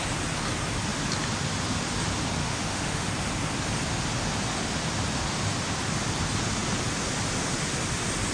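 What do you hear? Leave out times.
Steady, even rush of a seven-tier waterfall's falling water.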